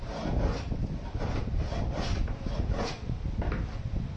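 Back-and-forth rubbing strokes on plywood, a scratchy scrape about twice a second at an uneven pace, over a steady low rumble.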